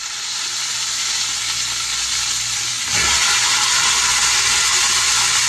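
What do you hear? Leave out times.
Sizzling in a hot aluminium pressure-cooker pot as a whole raw chicken is lowered onto onion, garlic, tomato and whole spices.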